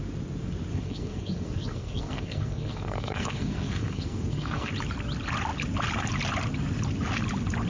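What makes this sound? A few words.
water splashing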